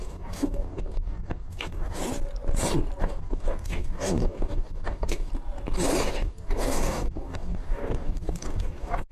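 Close-miked slurping and chewing of thick noodles in black bean sauce: wet lip smacks and mouth clicks, with two long loud slurps about five and a half and six and a half seconds in.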